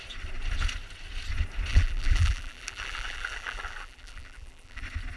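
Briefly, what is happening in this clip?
Mountain bike ridden fast down stone steps and a gravel footpath: tyres crunching and the bike rattling over the bumps.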